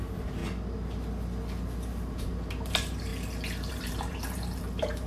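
Water poured from a pitcher into a blender jar of greens, a faint trickle, with a couple of light clicks.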